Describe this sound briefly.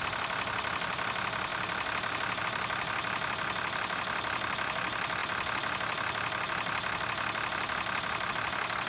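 International DT466 inline-six turbo diesel idling steadily with an even diesel clatter, running again after its high-pressure oil rail o-rings were replaced.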